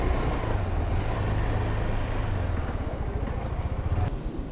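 Motorbike ridden slowly, heard as a steady low rumble of wind and road noise on the camera microphone. The sound changes abruptly near the end, as at an edit.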